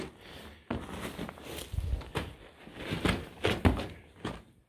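Footsteps crunching and scraping on loose broken rock, an uneven run of steps that fades out near the end.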